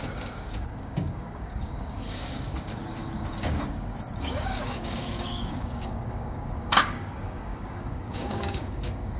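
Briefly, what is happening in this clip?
Battery-electric stand-up forklift unloading a crated pallet from a cargo van.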